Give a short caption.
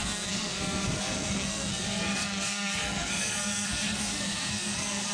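Dirt-bike engines running hard in a steady drone as a pack of off-road motorcycles launches from a race start across sand.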